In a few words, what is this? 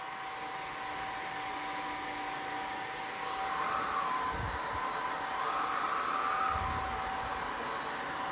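vacuum cleaner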